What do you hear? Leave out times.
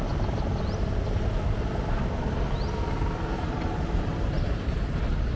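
Outdoor rooftop ambience.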